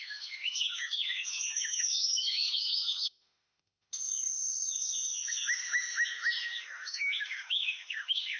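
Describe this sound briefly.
Many birds singing at once: a dense chatter of rapid, high-pitched chirps.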